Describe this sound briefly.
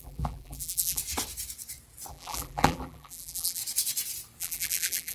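Toothbrush bristles scrubbing a wet, soapy rectangular knob from a Sony TA-F7 amplifier, in short bursts of quick back-and-forth strokes. A few light knocks come from the knob and brush being handled.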